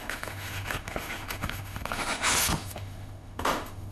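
Brown paper wrapping rustling and crinkling as it is pulled off a small box by hand, with a louder burst of paper noise a little past halfway and a shorter one near the end.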